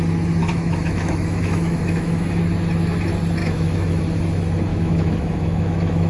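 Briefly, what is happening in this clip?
Diesel engines of heavy earthmoving machinery (excavators and dump trucks) running, a steady low drone.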